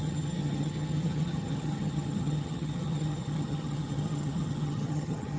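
Steady loud drone of a WP-3D Orion's auxiliary power unit, a small gas turbine, running on the ground, with a thin steady whine over the low hum.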